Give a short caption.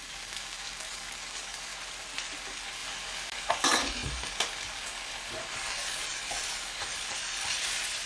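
Soy sauce egg fried rice sizzling steadily in a frying pan on a gas burner while it is stirred and tossed with a wooden spatula. A few sharp knocks break through the sizzle.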